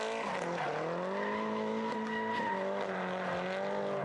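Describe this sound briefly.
Drift cars sliding through corners: engines revving up and down as the throttle is worked, at times two cars at once, with tyres squealing and hissing as they slide.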